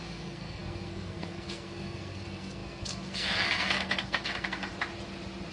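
A steady low hum, with a short rustle a little over three seconds in and then a few quick clicks and rattles, typical of handling noise as the animal is carried to its enclosure.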